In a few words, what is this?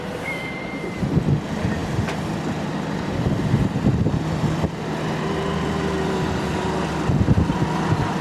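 crane engine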